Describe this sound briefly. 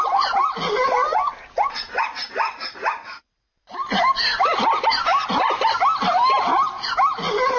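Zebras calling.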